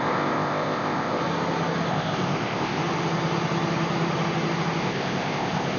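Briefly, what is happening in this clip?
Jeep Liberty engine idling steadily.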